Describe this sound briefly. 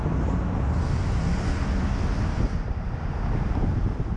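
Wind buffeting a helmet-mounted GoPro's microphone while cycling, a loud steady rumble.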